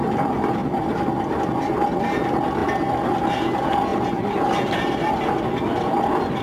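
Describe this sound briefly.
1925 Breda steam road roller under way: its steam engine and gearing running with a steady mechanical clatter and a steady tone over it.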